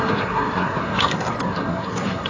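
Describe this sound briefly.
Close-up biting and chewing of a crispy fried Haitian pâté kode (ham, egg and cheese filling), with many small crackles and clicks over a low steady hum.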